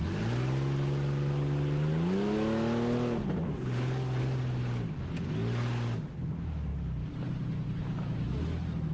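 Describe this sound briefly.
Off-road 4x4 engine running steadily under load on a muddy track.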